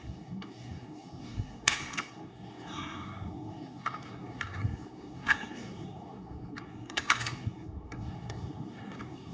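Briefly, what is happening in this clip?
Hard plastic clicks and clacks of a Kenner M.A.S.K. Jackhammer toy truck being handled and its moving parts worked: a few separate clicks.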